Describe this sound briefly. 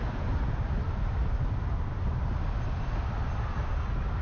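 Wind buffeting the microphone as a steady low rumble over outdoor beach ambience.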